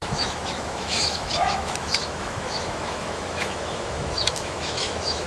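Small birds chirping in short, scattered calls over a steady background hiss.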